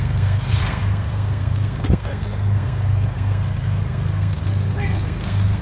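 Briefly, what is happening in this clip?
A lawn mower engine runs steadily, with light jingling clicks and a dog's faint, brief whimpers now and then.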